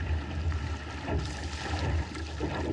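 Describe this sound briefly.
Water rushing and splashing around a kayak's hull and paddle blades as it is paddled into oncoming waves, over a steady low rumble.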